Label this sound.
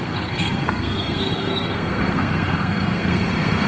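traffic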